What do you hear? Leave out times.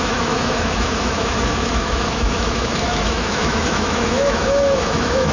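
Many insects feeding at flowering ivy, buzzing together in a steady hum.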